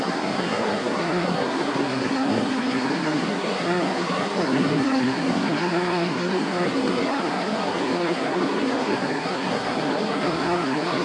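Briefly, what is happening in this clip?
São Paulo Metro Line 2 train moving along the platform, its motors humming steadily over continuous rolling noise.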